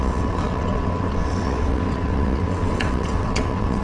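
A steady low mechanical hum with a constant thin high tone under it. A few light clicks of chopsticks against china plates come about three seconds in and again near the end.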